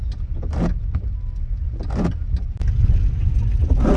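Car driving slowly through water on a flooded road in rain: a steady low rumble of engine and tyres, with a swish from the windscreen wipers about every second and a half.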